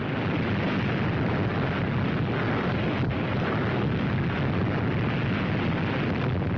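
Sound of a large explosion: a dense, steady rumble with no single bang, holding an even level throughout.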